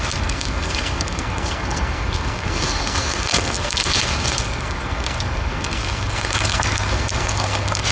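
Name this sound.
dry leaves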